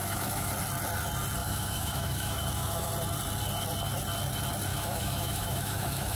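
Small motor of a battery-powered toy iron whirring steadily, churning the beads inside its clear tank.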